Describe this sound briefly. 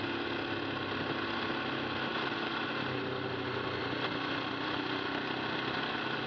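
KTM 990 Adventure's V-twin engine running steadily under way on a gravel road, its note shifting pitch a few times as speed changes, over steady road and wind noise, heard from a camera mounted on the bike.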